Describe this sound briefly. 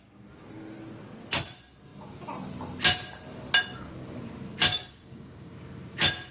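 Hammer blows on a steel truck trunnion shaft assembly.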